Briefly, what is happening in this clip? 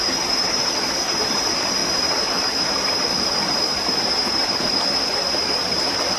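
Steady forest ambience: a rushing sound like a nearby stream, under an unbroken high insect drone, with a few faint short bird chirps.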